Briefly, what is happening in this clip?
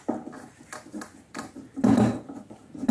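A screwdriver working out the screws of a small metal cabinet lock plate: irregular metallic clicks, taps and short scrapes in clusters, with brief pauses between them.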